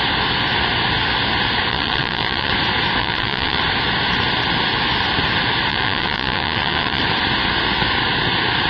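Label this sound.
radio static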